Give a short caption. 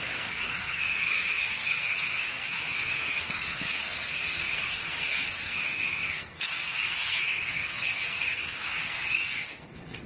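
A steady hum opens the clip.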